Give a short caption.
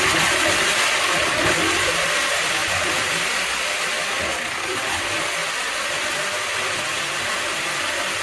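Chevrolet 1.4 L Ecotec four-cylinder engine starting and running roughly, with a pulsing mechanical clatter from a valvetrain that is not getting oil: the sign of a failed oil pump and no oil pressure.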